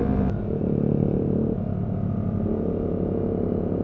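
Yamaha MT-125's single-cylinder four-stroke engine running as the bike rides along, heard from the rider's seat. About half a second in, the engine note drops suddenly to lower revs and runs on steadily.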